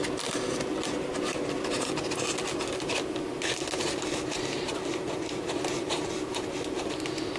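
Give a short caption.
Scattered small clicks and short scrapes of hands handling the foam RC plane's tail and its plastic fittings, over a faint steady hum.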